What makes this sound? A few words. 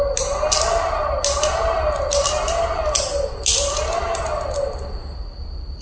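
fish shocker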